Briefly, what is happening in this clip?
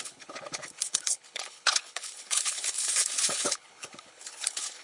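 Plastic wrapping crinkling and rustling as it is pulled off a new printer, with clicks and knocks from handling the printer.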